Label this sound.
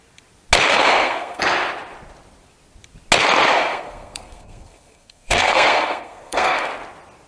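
pistol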